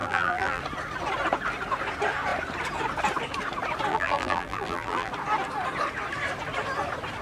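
A large flock of native village chickens clucking all at once, a dense overlapping chatter of short calls that runs on without a break, as the birds crowd round feed troughs at feeding.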